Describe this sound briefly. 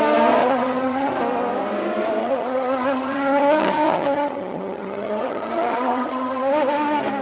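Grand Prix race car engines running at high revs, several at once, their pitch climbing and dropping through the gears as the cars pass one after another.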